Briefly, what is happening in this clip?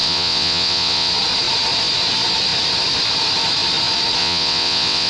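Sawmill band saw running and cutting lengthwise through a mahogany board: a loud, steady machine whine with a high hiss over it, unchanging throughout.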